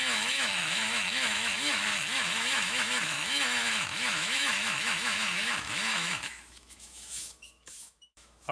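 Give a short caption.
Helix electric eraser running against airbrushed paper, erasing a shadow; its small motor whines with a pitch that wavers as it is pressed and moved.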